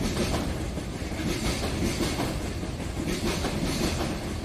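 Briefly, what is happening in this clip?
A JR Freight container train passing close by, its wagon wheels clattering over the rail joints in a repeating rhythm.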